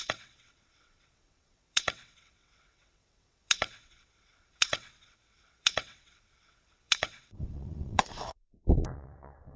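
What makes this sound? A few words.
gunshot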